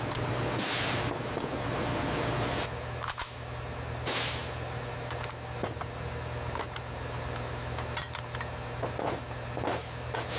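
Irregular sharp metallic clicks and clanks of rifle parts and hand tools being worked during AR-15 assembly, over a steady low hum, with a few falling whooshes about half a second in and again around three and a half seconds in.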